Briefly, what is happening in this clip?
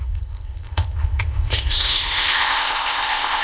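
Golden retriever eating apple pieces from a ceramic bowl: many quick crunching chews and the bowl clicking and knocking as it is licked and nudged.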